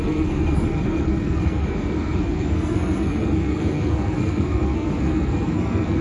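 Cabin noise inside a moving bus: a steady low rumble from the drivetrain and road with a constant hum over it, and a second, lower hum coming in near the end.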